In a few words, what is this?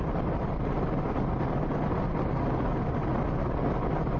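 car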